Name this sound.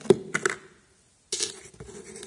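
gum machine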